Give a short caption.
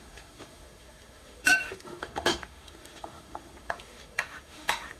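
Wooden spoon knocking and scraping against a ceramic soup bowl as soup and rice are scooped up. There are several short, sharp knocks at uneven intervals.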